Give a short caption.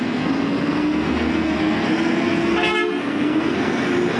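Autocar front-loader garbage truck with a McNeilus body approaching and passing close by, its engine running, rising in pitch as it pulls up and getting louder.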